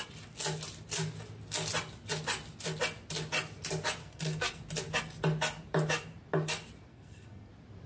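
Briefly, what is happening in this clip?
Kitchen knife chopping vegetables on a wooden cutting board: repeated knife strokes, each with a dull knock from the board.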